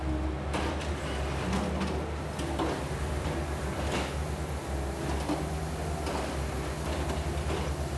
Yongheng Rd., 永和區, New Taipei City - Road Construction
Road Construction, Workers quarrel between each other
Zoom H4n